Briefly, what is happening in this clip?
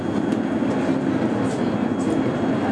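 Cairngorm Mountain Railway funicular car running uphill on its rails, heard from inside the cabin: a steady low rumble with scattered light clicks.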